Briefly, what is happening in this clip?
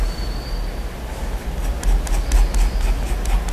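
Pencil drawing on paper: a string of short scratchy strokes as curved outline lines are sketched.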